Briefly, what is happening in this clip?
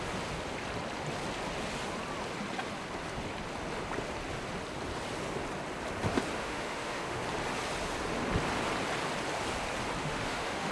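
Steady rush and splash of choppy sea water and boat wash as motor yachts push through the waves, with wind on the microphone.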